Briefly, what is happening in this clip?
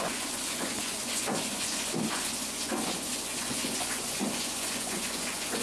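Water rushing and splashing steadily off a gristmill's waterwheel, with a few faint knocks scattered through.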